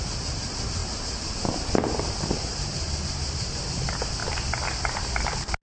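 Tennis ball struck a few times in a rally on a clay court, about one and a half seconds in, then scattered clapping from a sparse crowd near the end as the point is won. A steady high hiss runs underneath, and the sound cuts out just before the end.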